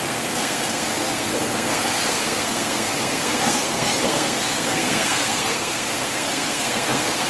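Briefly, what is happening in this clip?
Arc welding on a steel gate frame: the electrode arc sizzles and crackles steadily and without a break.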